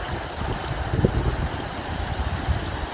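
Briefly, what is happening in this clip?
Steady rush of shallow water pouring over a low ledge between rocks, with wind buffeting the microphone as a gusty low rumble.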